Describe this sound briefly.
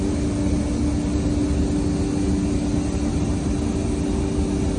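Steady drone of industrial machinery running in a factory hall.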